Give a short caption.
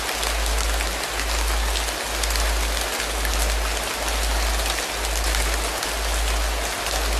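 Meditation background soundscape.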